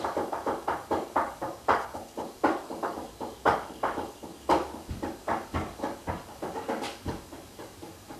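A pug breathing noisily in quick, rhythmic short breaths, about three or four a second.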